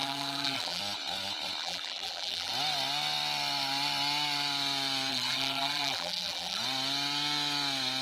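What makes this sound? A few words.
chainsaw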